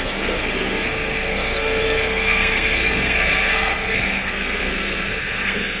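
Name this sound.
car vacuum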